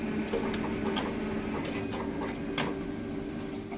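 Canon iR 2318 copier warming up after power-on: a steady mechanical hum broken by several clicks.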